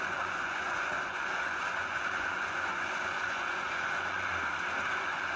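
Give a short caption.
Hydraulic excavator running with a Hammer KR rotary screening bucket turning on its arm, soil and stones tumbling and rattling in the drum as it sifts. A steady, unbroken noise.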